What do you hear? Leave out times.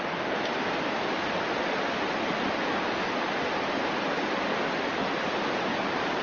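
Shallow creek water rushing steadily over a small rock ledge and through a riffle.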